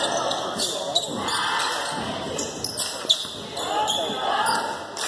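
Basketball being dribbled on a hardwood gym floor, with voices chattering and echoing around a large gym.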